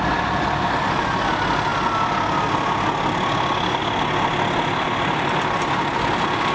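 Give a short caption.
Heavy diesel fire truck engines running steadily, a loud continuous drone with a steady whine.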